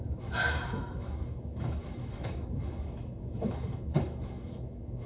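Soft handling of vinyl record sleeves in a cabinet: a few faint knocks and rustles. A short breath is heard about half a second in.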